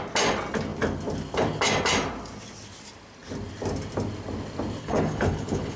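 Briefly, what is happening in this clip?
Wooden hand rammer packing oil-bonded foundry sand into a molding flask.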